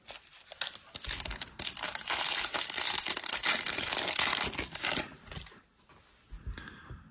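Plastic wrapper of a Donruss football card pack crinkling and tearing open by hand: a dense crackling lasting about four seconds, starting a little over half a second in. Near the end come a few faint sounds of the cards being handled.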